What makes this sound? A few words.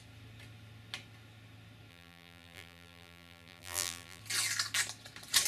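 plastic film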